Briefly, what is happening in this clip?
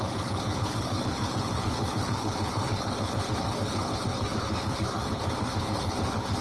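Steady low background rumble and hum with no distinct event, the ambient noise of the broadcast or room between announcements.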